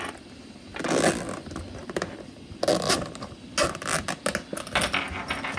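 A silicone pop-it bubble purse being unzipped and rummaged through: the metal zipper pull and keychain clasp clink in short bursts, with rustling and scraping between.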